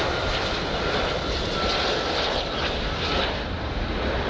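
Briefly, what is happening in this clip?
Boeing 757 jet engines running on a low landing approach.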